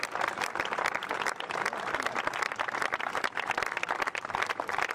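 Crowd of spectators applauding, many hands clapping steadily, in praise of a good golf shot.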